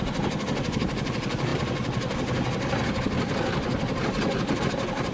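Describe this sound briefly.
3-inch scale Fowler R3 showman's steam engine under way, running with a fast, even beat and mechanical clatter from its motion.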